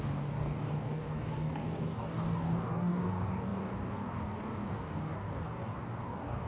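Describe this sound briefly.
Nissan GT-R's twin-turbo V6 accelerating away, its note climbing in pitch and growing louder.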